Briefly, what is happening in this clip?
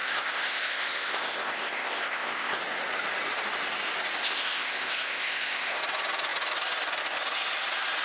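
Loud, steady factory noise: machinery running with dense, continuous metallic rattling and clatter from steel bar stock and cut billets being handled.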